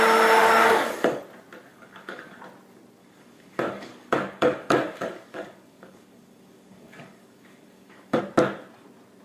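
Stick blender running on high in soap batter in a plastic bucket, a steady whir with a hum in it that cuts off after about a second and a half. Then a scatter of sharp knocks, and two loud ones near the end, as the blender head is knocked against the bucket.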